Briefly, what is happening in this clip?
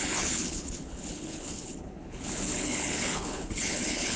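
Stainless steel melon baller scooping and cutting through kinetic sand in a plastic tub: a gritty scraping hiss that swells with each stroke and drops in short pauses between strokes.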